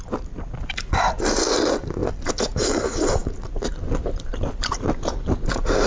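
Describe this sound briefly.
Close-up eating sounds of whole raw soy-marinated prawns: dense crunching and chewing of the shells and flesh, with a handful of louder, longer sucking sounds as the prawns are sucked at the lips.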